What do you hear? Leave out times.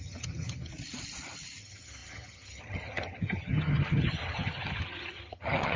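Full-suspension mountain bike riding a trail: ticking and rattling from the bike over low rumble of tyres and wind on the camera.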